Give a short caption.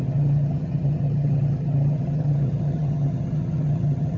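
A car engine idling with a steady low hum.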